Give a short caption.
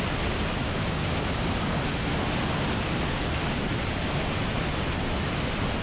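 The Garonne spilling over the Bazacle weir in heavy, muddy flow: a steady, loud roar of falling and churning water with a deep rumble underneath.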